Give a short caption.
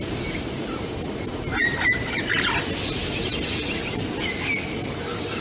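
Tropical swamp-forest ambience.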